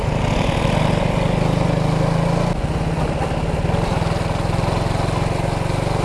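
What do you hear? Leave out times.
Motorcycle engine running steadily while riding.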